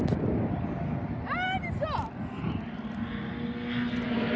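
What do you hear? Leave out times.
British Touring Car racing engines running on the circuit.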